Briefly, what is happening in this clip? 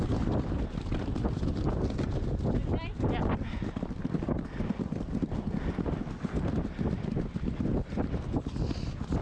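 Wind buffeting the microphone of a helmet camera on a galloping horse, with the thud of its hooves on turf.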